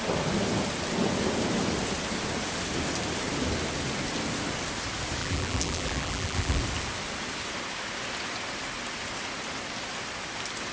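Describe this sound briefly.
Heavy rain falling.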